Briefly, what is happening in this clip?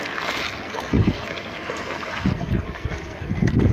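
Seawater sloshing and splashing around people wading in the shallows.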